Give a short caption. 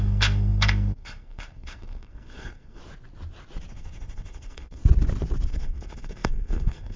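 Gloved hands wiping and handling leather-covered watch-box pieces with a microfibre cloth: irregular rubbing and scuffing with occasional light knocks on a wooden bench.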